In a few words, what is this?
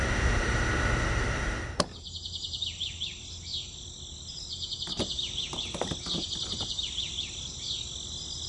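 water pump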